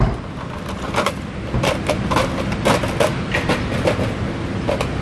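Irregular sharp clicks and cracks of dry twigs and pine needles being crushed on a forest floor, about a dozen over five seconds, over a low rumble.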